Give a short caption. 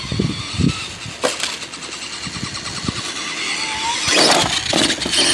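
Radio-controlled monster truck driving on an asphalt driveway: a steady hiss of motor and tyres rolling on the pavement.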